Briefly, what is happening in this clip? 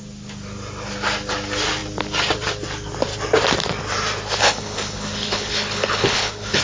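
Scuffing, shuffling and light knocks of someone moving about in a crawlspace.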